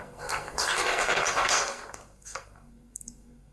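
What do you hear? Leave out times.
A walnut batted by a kitten, rolling and clattering over a ceramic tile floor.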